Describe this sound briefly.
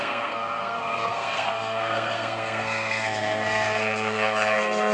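Radio-controlled aerobatic model airplane's combustion engine and propeller running at high power, its note rising and falling through the manoeuvres.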